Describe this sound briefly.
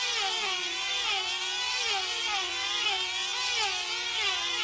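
Several F2C team-race control-line model aircraft, their small 2.5 cc diesel engines screaming at full speed as the models circle the pilots. Their overlapping pitches rise and fall over and over as each model passes.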